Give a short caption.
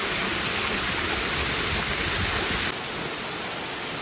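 A small waterfall splashing over rocks into a pool, an even rush of water.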